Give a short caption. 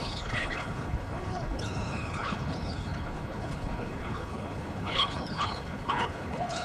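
A flock of large gulls calling over scattered food, with squeals and two long runs of fast repeated calls.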